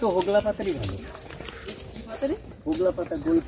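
Steady high-pitched insect chorus, a continuous shrill drone, with people's voices talking in stretches underneath it.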